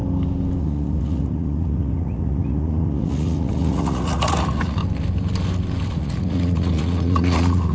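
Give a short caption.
Hands rustling and scraping through dry leaf litter and twigs while picking a mushroom.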